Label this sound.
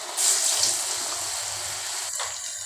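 deep frying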